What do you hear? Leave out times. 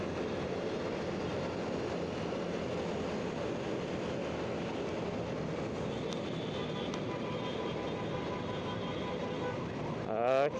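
Steady riding noise from a scooter cruising at about 45–50 km/h: the engine running evenly under a constant rush of wind and road noise.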